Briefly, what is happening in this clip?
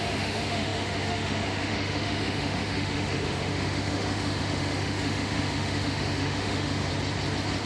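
1964 Ford Falcon's 289 cubic-inch small-block V8, with a Comp Cams 270S solid-lifter camshaft and Porter mufflers, idling steadily at about 650–700 rpm.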